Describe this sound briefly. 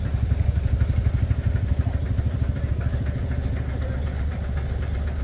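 Large diesel truck engine idling steadily, a low drone.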